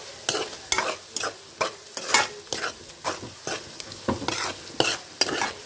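A steel spoon stirring and scraping boiled eggs and fried onion masala around a metal pan in quick strokes, about two a second, over the sizzle of hot oil as the eggs fry.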